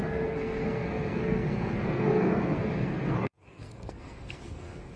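Steady outdoor background rumble with a faint held hum, cutting off abruptly about three and a half seconds in, followed by quieter ambience with a few faint clicks.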